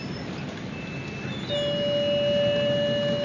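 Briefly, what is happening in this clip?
LEN railway level-crossing warning buzzer sounding its two-tone 'piipp piipp' alarm for an approaching train.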